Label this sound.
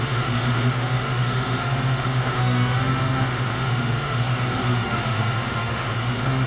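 quadcopter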